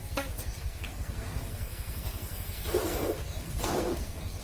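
Milk squirting into a steel bucket as a cow is milked by hand: two short squirts about a second apart in the second half, over a faint low steady rumble.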